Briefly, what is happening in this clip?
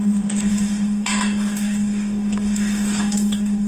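Light clinks and taps of a spoon against a steel mixing bowl as spices and chopped herbs are added, a handful of separate strikes, over a steady low hum.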